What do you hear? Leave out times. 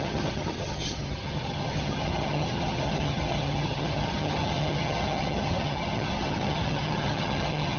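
Steel wheels of a freight train of open gondola wagons rumbling and clacking over rail joints as it passes close alongside, heard through an open carriage window.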